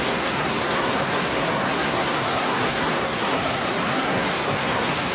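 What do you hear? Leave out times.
Steady rain falling on puddled grass and mud: an even hiss.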